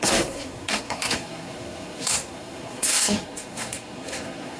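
Irregular sharp clicks and short clattering knocks, about six of them, from hands handling things at a CNC mill, over a faint steady machine hum.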